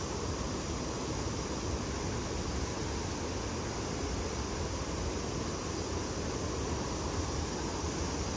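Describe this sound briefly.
Mountain river rushing over rapids and low stepped weirs: a steady wash of white water.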